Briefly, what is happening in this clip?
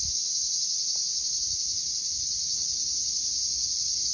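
Steady high-pitched insect chorus over a rice paddy, with a low rumble of wind on the microphone now and then.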